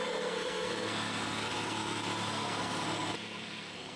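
A small engine running steadily. A little past three seconds in the sound cuts abruptly to a quieter stretch of similar engine noise.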